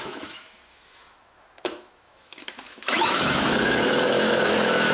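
The Parkside PISE 800 A1 inverter generator's 56 cc petrol engine starts up about three seconds in and runs steadily and loudly. A single click and a few smaller clicks come just before it starts.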